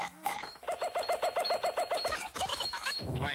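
An alarm-like ringing: a rapidly pulsing tone, about eight pulses a second, starting about half a second in and lasting about a second and a half.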